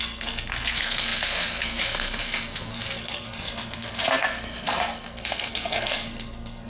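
Crinkling plastic wrapper of an Oreo cookie pack being torn open and handled, a dense run of crackles with a few louder ones a little past the middle.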